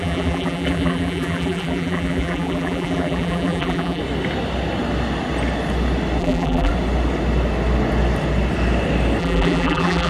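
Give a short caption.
Canadair CL-215 water bomber's twin Pratt & Whitney R-2800 radial piston engines and propellers running, with a low throb.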